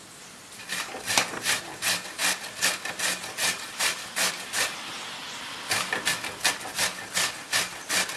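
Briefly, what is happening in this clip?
Zucchini being grated on a stainless-steel box grater standing on a wooden cutting board.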